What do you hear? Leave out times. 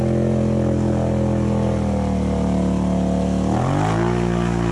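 Polaris Sportsman 850 XP ATV's twin-cylinder engine revving hard as it plows through deep water.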